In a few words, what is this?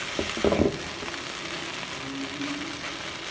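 stir-frying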